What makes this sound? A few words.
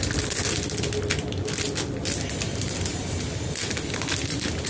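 plastic packaging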